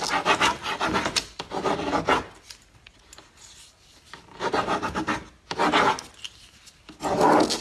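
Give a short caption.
A Prima furniture transfer sheet being rubbed down and worked loose on a painted fireplace screen: noisy rubbing in spurts.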